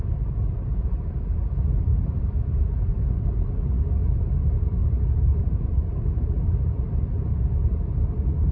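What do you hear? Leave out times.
Car driving on a highway, heard from inside the cabin.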